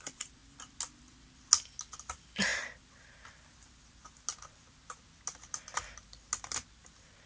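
Blue plastic toy train track pieces being handled and fitted together: faint, irregular plastic clicks and taps, a few sharper ones about one and a half and two and a half seconds in.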